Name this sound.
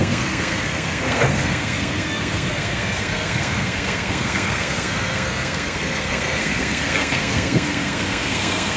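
excavator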